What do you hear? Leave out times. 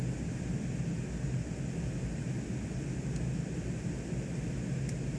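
Steady low drone of a jet airliner's engines and rushing air, heard inside the passenger cabin while climbing out after takeoff.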